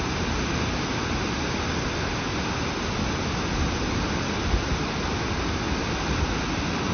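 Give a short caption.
Waterfall rushing: a steady, dense wash of falling water, starting abruptly.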